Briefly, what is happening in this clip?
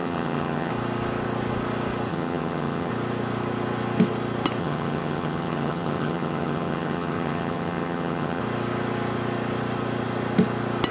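Softball batting practice.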